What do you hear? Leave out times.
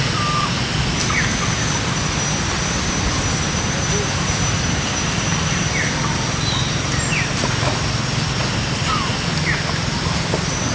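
Outdoor forest ambience.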